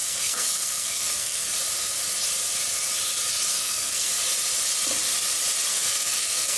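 Minced meat frying in hot oil with onion and tomato in a pressure cooker, a loud, steady sizzling hiss that fades near the end.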